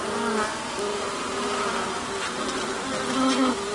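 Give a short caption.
Honeybees buzzing right at the microphone inside the hive, a steady hum of several overlapping pitches that waver as the bees move past.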